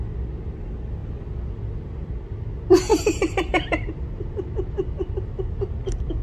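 A woman laughing. It starts about three seconds in with a loud burst, then runs on as a string of quick, softer 'ha' pulses that fade away.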